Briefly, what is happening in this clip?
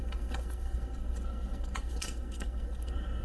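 Handling of a flashlight and its spring-loaded rail mount.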